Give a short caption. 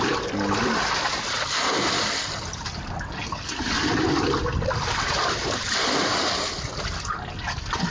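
Water being bailed out of a boat's flooded hold with a plastic bucket.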